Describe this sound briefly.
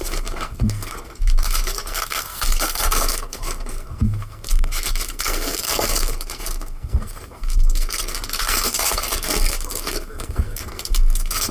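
Foil trading-card pack wrappers (Panini Prizm hobby packs) torn open and crinkled by hand in repeated bursts, with occasional low thumps as the packs and cards are handled.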